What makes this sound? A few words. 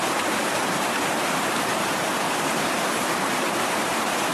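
river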